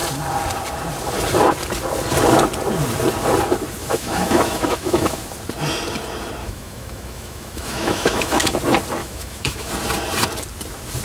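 A person crawling on hands and knees over a dirt crawlspace floor: a disposable coverall rustling, with irregular scuffs and sharp knocks against the ground.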